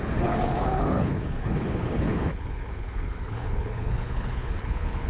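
Triumph Tiger 1200 Rally's 1160 cc three-cylinder engine running under way on a dirt trail. About halfway through, the sound turns suddenly quieter and duller.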